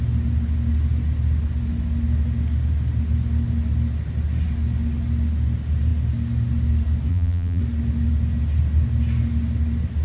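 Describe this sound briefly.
A steady low machine hum and rumble.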